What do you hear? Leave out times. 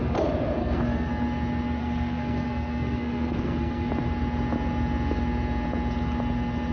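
Steady electric machine hum whose pitch shifts a couple of times, broken by a few sharp knocks.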